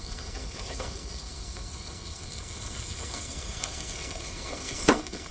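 Axial SCX10 radio-controlled crawler's electric motor and gears whining high as it drives over stones and grass, the pitch shifting with the throttle. There is a single sharp knock about five seconds in.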